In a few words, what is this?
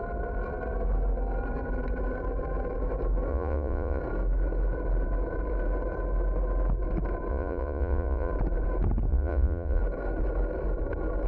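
bicycle ride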